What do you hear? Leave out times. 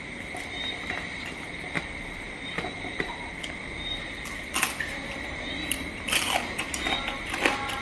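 Crab shell cracking and clicking as it is pulled apart by hand.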